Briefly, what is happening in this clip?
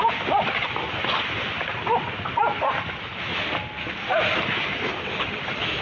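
Hunting dogs yelping on a chase.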